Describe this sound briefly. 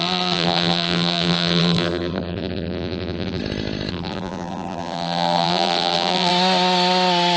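Stihl 500i chainsaw, a fuel-injected two-stroke, running at full throttle while bucking a white oak log, its pitch sagging now and then as the chain bogs in the wood.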